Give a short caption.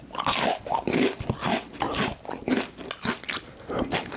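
Close-miked chewing of a mouthful of spicy noodles and Hot Cheetos: wet, irregular crunches and mouth clicks.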